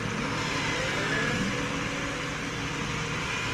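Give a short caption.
New Holland T7.210 tractor's six-cylinder diesel engine running steadily under load while pulling a reversible plough through stubble.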